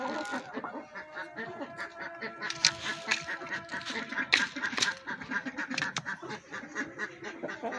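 Poultry calling in quick, repeated short notes, several a second, with a few sharp clicks around the middle that are the loudest sounds.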